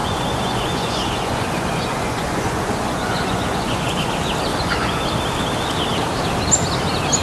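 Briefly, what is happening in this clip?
Small songbirds twittering and chirping in short bursts over a steady outdoor hiss, with a few sharp clicks.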